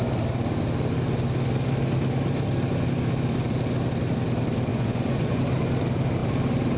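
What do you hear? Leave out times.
ATV engine running steadily as the quad rides along a rough, rocky dirt trail.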